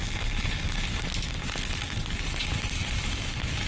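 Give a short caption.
Open wood campfire burning high, crackling with frequent sharp pops over a low rumble.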